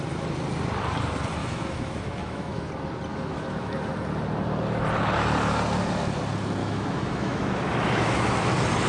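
A boat's engine running steadily with a low hum. A rushing hiss swells up twice, around the middle and near the end.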